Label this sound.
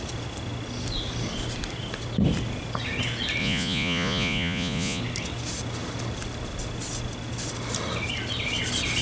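chirping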